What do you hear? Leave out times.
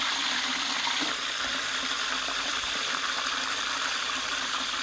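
Whole chicken deep-frying in a large pot of hot oil.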